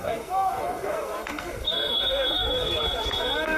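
A referee's whistle blows one steady, high note for nearly two seconds, ending a converted extra-point attempt. Players shout on the field behind it, and there is a single sharp knock just before the whistle.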